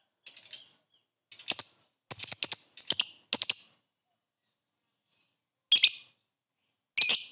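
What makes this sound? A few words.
lovebird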